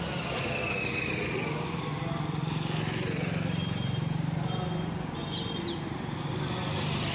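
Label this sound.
motorcycle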